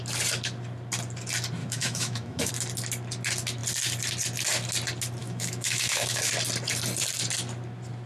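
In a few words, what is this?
foil wrapper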